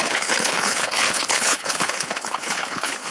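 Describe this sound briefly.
A USPS mailer envelope being pulled open and crumpled by hand, a dense crinkling and crackling.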